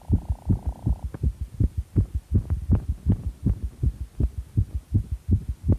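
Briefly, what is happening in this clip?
A fast human heartbeat: a steady, regular run of quick low thumps.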